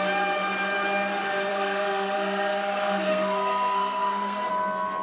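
Freight car wheels and brake shoes squealing, several shrill tones overlapping and shifting, as a long train of covered hoppers slows and stops. The squeal dies away near the end as the train, stalling on the grade, comes to a halt.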